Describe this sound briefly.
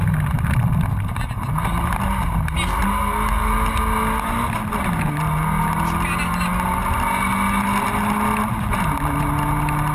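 Honda Civic 1.3's four-cylinder engine heard from inside the cabin, driven hard.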